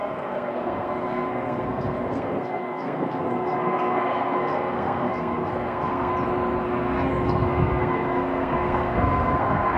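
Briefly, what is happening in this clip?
Freightliner Class 66 diesel locomotive hauling a container train past, its engine running steadily with a steady whine over the rumble of the wagons.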